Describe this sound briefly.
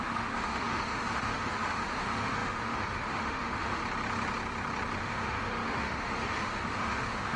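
Fire truck siren giving one short wail.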